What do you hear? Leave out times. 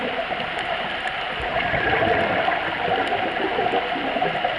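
Scuba regulator breathing heard underwater: a short hiss on each inhalation.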